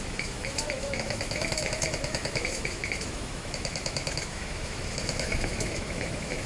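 Airsoft rifles firing in rapid full-auto bursts, a quick run of sharp clicks about a dozen a second, three main bursts about a second, four seconds and five seconds in, with scattered single shots between.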